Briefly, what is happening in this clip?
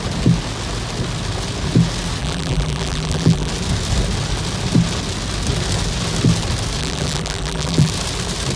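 Car windshield wipers sweeping.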